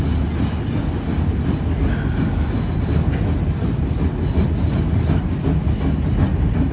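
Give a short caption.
Autorack freight cars rolling past: a steady rumble of steel wheels on the rails.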